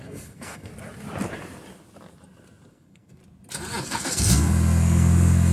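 BMW N52 straight-six petrol engine cranked by the starter and catching almost at once, about two-thirds of the way in, then running steadily at idle.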